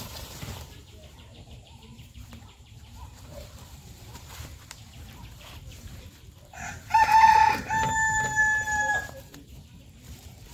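A rooster crows once, about six and a half seconds in: a long call that starts briefly and is then held on one pitch for over a second before cutting off. A short rustle of dry leaves comes at the start.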